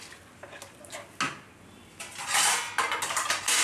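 Dry papad snapped and crumbled by hand, its pieces falling onto a steel plate: one sharp crack about one and a half seconds in, then two longer bursts of crackling.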